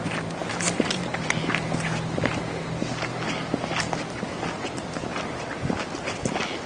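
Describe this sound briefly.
Footsteps of several people walking along a trail: a steady run of irregular, overlapping steps.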